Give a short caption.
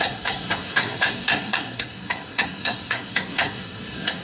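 Chipping hammer tapping the slag off a fresh stick-weld bead on a steel differential axle housing.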